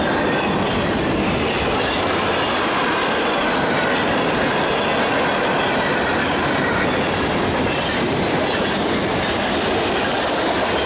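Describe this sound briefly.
A freight train's cars, covered hoppers and tank cars, rolling past close by: a loud, steady rumble and rattle of steel wheels on rail, with faint wheel squeal.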